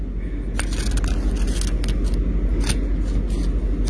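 Handling noise from a handheld phone: a low steady rumble with a hum underneath and about six sharp clicks scattered through.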